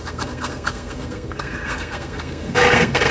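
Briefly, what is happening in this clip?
Paintbrush bristles scrubbing and scratching over watercolour paper in faint, rapid strokes.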